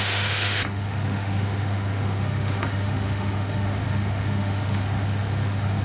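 Hot oil sizzling around pork belly pieces frying in a pot, stopping abruptly about half a second in. A few faint clicks follow as a fork mashes potatoes in a glass dish. A steady low hum runs underneath throughout.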